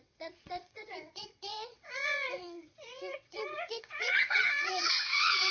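A toddler girl's high-pitched babbling and short calls, rising into loud, excited squealing over the last couple of seconds.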